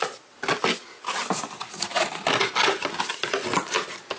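Cardboard camera box being folded shut and handled: a quick run of rustles, scrapes and light taps.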